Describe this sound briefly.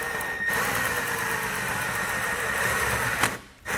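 Cordless drill-driver with a quarter-inch nut driver spinning a self-tapping screw into the vehicle's sheet-metal body.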